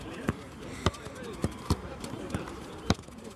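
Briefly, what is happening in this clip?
A football being kicked back and forth on artificial turf.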